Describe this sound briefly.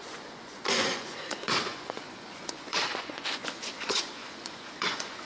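Basketball bouncing on an asphalt driveway.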